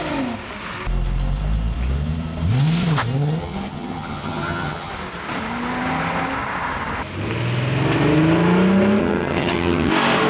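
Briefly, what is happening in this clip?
Car engines and exhausts revving and accelerating in several short clips, the engine note climbing and dropping again and again.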